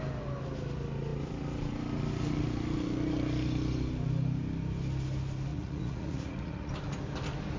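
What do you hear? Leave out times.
A vehicle engine running steadily.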